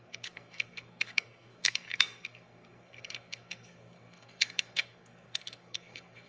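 A utility knife blade shaving and scraping at a small hard plastic part, carving a slot for a metal key: a scattered run of short, sharp scrapes and clicks in irregular clusters.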